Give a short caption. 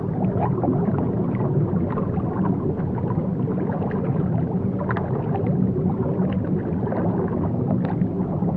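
Aquarium water gurgling and bubbling steadily over a constant low hum.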